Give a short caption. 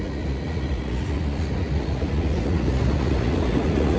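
Freight train's covered hoppers and boxcars rolling past close by.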